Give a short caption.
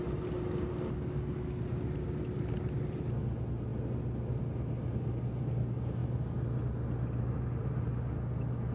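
Greyhound coach cruising on the highway, heard from inside the passenger cabin: a steady low engine and road drone.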